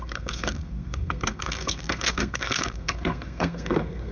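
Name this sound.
plastic wrap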